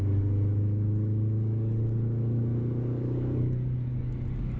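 Subaru Legacy GT's turbocharged flat-four, with an exhaust fitted with a boost-controlled cutout valve, accelerating, heard from inside the cabin. The engine note climbs steadily, then changes about three and a half seconds in.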